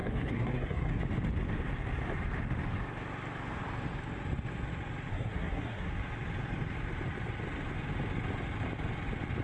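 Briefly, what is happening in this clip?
Steady noise of a vehicle travelling along a paved road.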